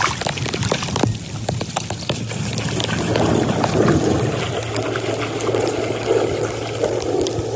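Shallow floodwater sloshing and splashing, rising in uneven surges from about three seconds in, as it is waded through and a wheeled bin is pushed through it. A few sharp clicks come in the first two seconds, and a low steady hum runs underneath.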